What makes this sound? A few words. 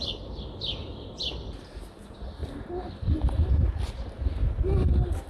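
bird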